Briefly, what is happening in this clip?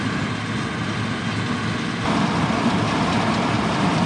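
Claas Lexion combine harvester running while harvesting grain: a steady engine and threshing drone. Its tone changes abruptly a few times, and it is louder in the later part.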